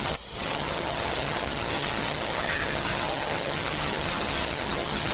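Waterfall: a steady rush of falling water. It cuts out briefly just under half a second in and fades back up.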